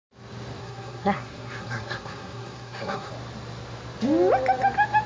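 Baby girl laughing: about three and a half seconds in, a rising squeal breaks into a quick run of short, high "ah-ah-ah" notes. A few faint short vocal sounds come before it over a steady low hum.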